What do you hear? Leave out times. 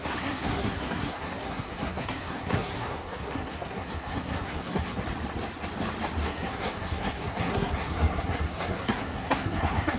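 Steam-hauled passenger train heard from an open carriage window while running: a steady rush of wind and running gear, with the wheels clicking over rail joints.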